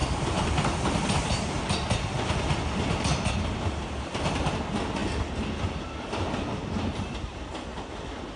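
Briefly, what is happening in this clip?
E233-series electric commuter train running past on the Negishi line: a steady rolling rumble with rapid clicks of the wheels over rail joints and points.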